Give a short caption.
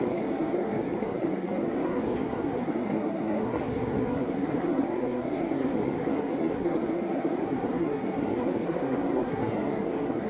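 A long freight train of car-transporter wagons passing through at speed.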